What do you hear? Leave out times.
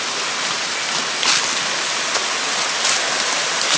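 Small waterfall rushing: a steady hiss of falling water that grows slightly louder.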